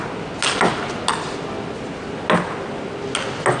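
Table tennis rally: the plastic ball clicking off the players' rubber-faced bats and bouncing on the table, a string of sharp, irregular ticks with the loudest about two and a half seconds in.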